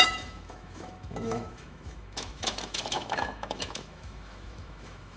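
A utensil clinks against a mixing bowl with a short ringing note, then a rapid clatter of seasoned potato wedges tumbling out of the bowl onto a metal baking sheet, dying away about four seconds in.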